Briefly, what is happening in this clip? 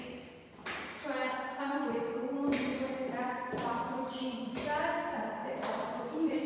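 A woman talking in Italian, with a few taps and thumps of cowboy-boot steps on the floor.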